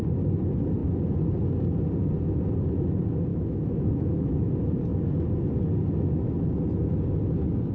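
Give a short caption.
Steady low rumble of an Airbus A321's jet engines and airflow heard inside the cabin from a window seat over the wing during the descent, with a faint steady whine of engine tones above the rumble.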